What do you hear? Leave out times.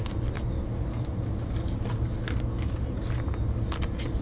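2019 Panini Chronicles Baseball trading cards being flipped through by hand: frequent, irregular crisp clicks and snaps of card against card, over a steady low hum.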